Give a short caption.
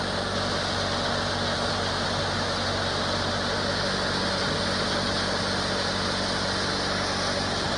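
Tractor-driven multicrop thresher running steadily: the tractor engine and the spinning threshing drum and fans make one loud, even mechanical drone with a constant hum beneath it.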